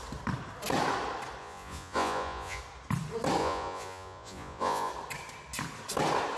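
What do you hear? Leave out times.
Tennis ball struck by rackets and bouncing on an indoor court in a steady baseline rally.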